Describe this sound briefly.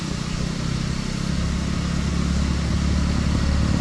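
Motor vehicle engine running on the road, growing steadily louder.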